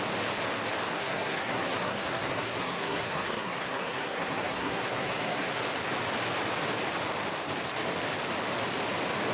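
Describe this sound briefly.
Dense, unbroken crackle of a massive firecracker barrage, long strings of firecrackers going off together in the street.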